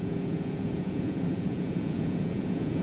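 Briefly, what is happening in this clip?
Steady jet airliner cabin noise inside an Airbus A320-232 on approach: the rush of airflow and the hum of its IAE V2500 engines, with a constant tone held over it.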